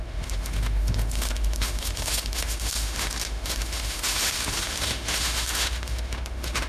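Paper and plastic packaging crinkling and rustling as a black leather wallet is unwrapped from its box, in dense irregular crackles with a sharper crackle about two and a half seconds in.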